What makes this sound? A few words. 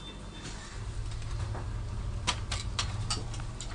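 projector handling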